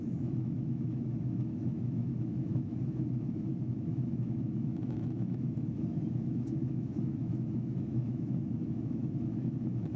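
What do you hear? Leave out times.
Steady cabin noise of a jet airliner in flight, heard from inside the cabin: engine and airflow noise, mostly low in pitch and unchanging.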